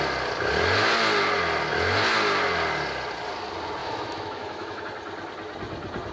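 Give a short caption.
Hero Honda Hunk's single-cylinder four-stroke engine idling.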